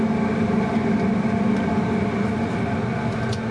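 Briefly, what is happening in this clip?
Steady mechanical drone of restaurant kitchen equipment.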